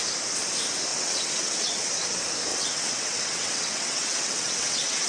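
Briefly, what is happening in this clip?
Steady high-pitched buzzing chorus of summer insects. Scattered light clicks and a brief rustle of plants occur.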